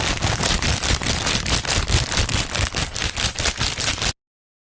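A dense, irregular crackle of rapid clicks, many a second, that cuts off abruptly about four seconds in.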